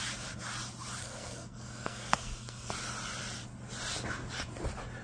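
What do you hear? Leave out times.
Phone microphone rubbing and brushing against bare skin, giving an uneven scratchy rustle.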